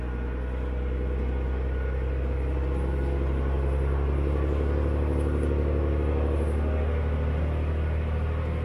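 A heavy machine's engine, likely the homemade forwarder's, running steadily at a constant speed with a low rumble. It swells slightly in the middle and eases briefly near the end.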